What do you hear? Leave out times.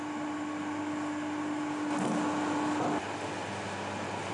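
Vibrating conveyor belt for sorting salted capers, running with a steady machine hum and rumble.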